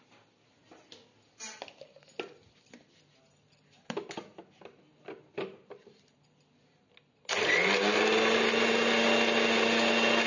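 Clicks and knocks as a steel mixer-grinder jar is handled and fitted onto its base. About seven and a half seconds in, the electric mixer grinder starts suddenly and runs loud and steady, wet-grinding coconut, green chillies, fennel and cashews with water into a paste.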